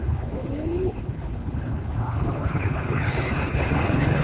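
A macaque gives a short, high, wavering squeal about three seconds in, over a steady low rumble.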